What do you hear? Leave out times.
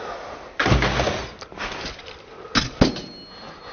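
Bench handling noise.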